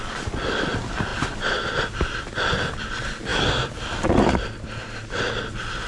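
A skier breathing hard in short, rhythmic breaths about twice a second, over skis scraping and crunching through thin snow. There is a louder scrape or knock about four seconds in.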